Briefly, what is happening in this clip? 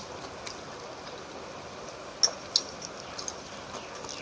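Eating by hand: scattered soft wet clicks and smacks as water-soaked rice (panta bhat) is mixed with the fingers in a steel bowl and eaten, over a steady low hiss.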